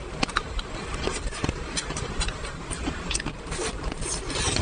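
Close-miked chewing of a juicy chicken leg roll, with scattered small mouth clicks, and a bite taken from a fork near the end.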